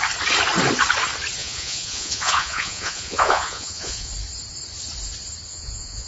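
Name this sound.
footsteps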